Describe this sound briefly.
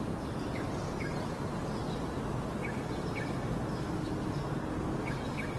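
Yellow-vented bulbul giving scattered short, high chirps, some in quick pairs, over a loud steady low rumble of background noise.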